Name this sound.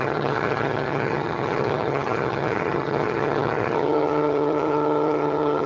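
train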